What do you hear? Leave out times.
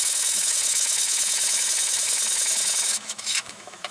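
A steel plane blade, forged from a truck leaf spring, rubbed back and forth on abrasive paper laid on a flat board.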